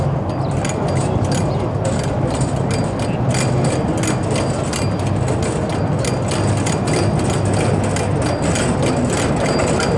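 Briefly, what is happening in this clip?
Wheeled chalk line-marking cart being pushed over a grass pitch.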